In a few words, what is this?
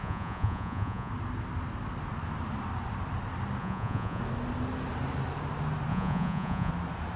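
traffic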